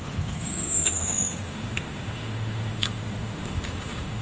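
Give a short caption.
Light clicks and crackles of fingers picking at banana-leaf-roasted fish and lettuce.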